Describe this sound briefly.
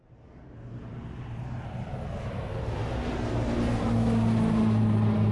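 An airplane passing overhead.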